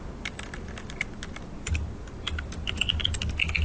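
Computer keyboard typing: scattered key clicks, coming quicker in the second half.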